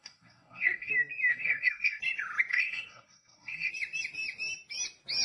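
White-rumped shama (murai batu) singing: a fast run of repeated whistled notes from about half a second in, then a second, higher phrase of quick notes near the end.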